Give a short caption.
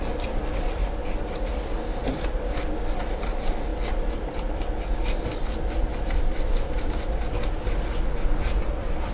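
Stiff flat paintbrush scratching over the rough plaster-and-cork walls and wooden timbers of a scale model house in many quick short strokes: dry-brushing a tan highlight.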